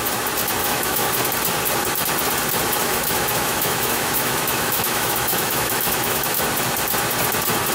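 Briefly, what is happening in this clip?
Composite Easton Hype Fire bat rolled back and forth by hand between the rollers of a bat-rolling press during a heat-roll break-in. It makes a steady low rubbing with frequent faint, irregular clicks.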